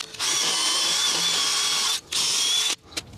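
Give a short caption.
DeWalt drill spinning a small wire wheel against the rusty face of a wheel hub, a steady high whine with a scratchy scouring hiss as it wire-brushes off rust. It stops and starts again several times.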